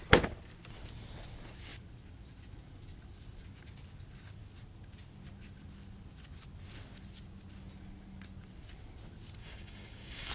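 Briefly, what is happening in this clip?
Jingling metal clinks and knocks of gear being handled.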